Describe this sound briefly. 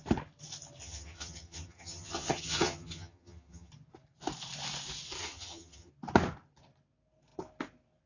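Plastic courier mailer bag being torn open and crinkled by hand: irregular bursts of ripping and rustling.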